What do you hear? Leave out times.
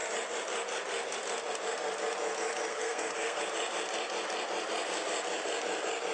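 Model train locomotive running on the layout's track.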